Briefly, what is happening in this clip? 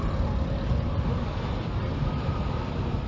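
Outdoor street ambience: a steady low rumble of nearby motorbike and car traffic, mixed with wind buffeting the microphone.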